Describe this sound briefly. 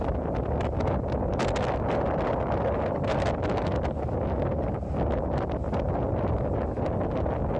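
Wind buffeting the microphone on the open upper deck of a moving bus, over the bus's low road rumble.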